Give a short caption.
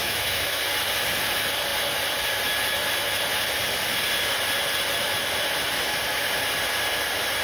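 Handheld hair dryer blowing steadily: a rush of air with a faint steady motor whine.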